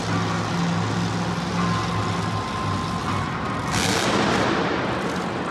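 A monster truck's supercharged V8 runs with a steady engine note. About four seconds in, and again near the end, it breaks into loud, rough blasts as the truck launches over a jump.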